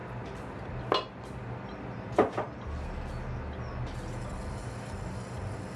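Utensils and dishes clinking while food is served onto plates: one sharp clink a little over half a second in, then two quick clinks close together about two seconds in, the first of these the loudest. A steady low hum runs underneath.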